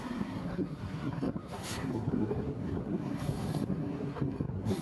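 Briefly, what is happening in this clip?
Wheel loader's diesel engine running hard while it raises and tips its bucket over a dump truck.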